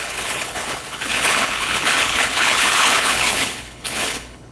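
Clothing being handled close to the microphone: a crinkly rustle of fabric and packaging that swells in the middle and dies away near the end.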